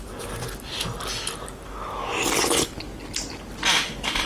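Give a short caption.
Close-miked eating sounds: chewing and slurping mouthfuls of spicy beef soup with rice and noodles. A spoon and chopsticks clink against the ceramic bowl a few times.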